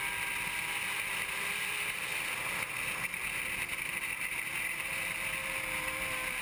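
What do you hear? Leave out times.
Steady wind rush on the onboard camera's microphone at racing speed over a 2007 Honda CBR 600RR's inline-four engine.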